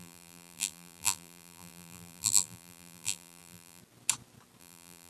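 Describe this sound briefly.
Computer mouse buttons clicking.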